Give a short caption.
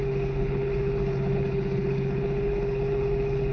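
New Holland tractor's diesel engine running steadily under working load during tillage, heard from the driver's seat, with a steady whine on top and no change in speed.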